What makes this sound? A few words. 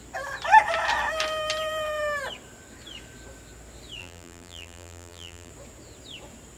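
rooster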